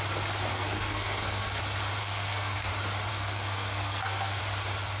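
Cassava chips deep-frying in hot oil: a steady sizzle of bubbling oil, with a faint tick about four seconds in.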